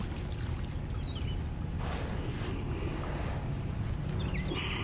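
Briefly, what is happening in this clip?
Electric trolling motor on a kayak humming steadily.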